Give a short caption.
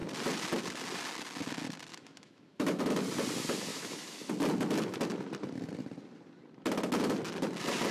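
Fireworks going off in repeated volleys.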